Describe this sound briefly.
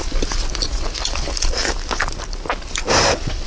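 Close-miked eating: wet chewing and mouth sounds mixed with gloved hands tearing apart saucy braised meat, in irregular bursts.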